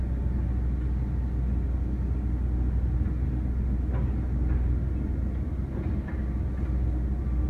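Komatsu mini excavator's diesel engine running steadily under load as the arm works the bucket in the dirt, with a few faint knocks near the middle.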